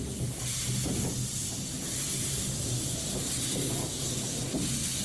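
Narrow-gauge steam locomotive hissing steam from its open cylinder drain cocks as it moves off slowly, with a few soft exhaust puffs.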